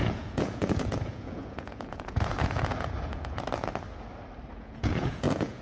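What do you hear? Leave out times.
Aerial firework shells bursting in a dense, continuous barrage of rapid reports.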